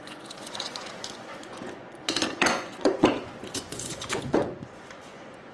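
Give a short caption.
Scattered clinks, scrapes and knocks of a screwdriver working at the wire on a microwave oven transformer and of metal tools and the transformer being handled on a wooden workbench.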